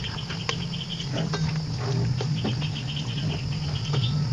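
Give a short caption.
Coconut-milk sauce of a chicken stew simmering in a pan, heard as faint, scattered small pops and crackles of bubbling over a low steady hum.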